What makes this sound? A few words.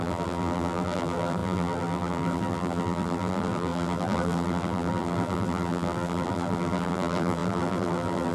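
concrete pump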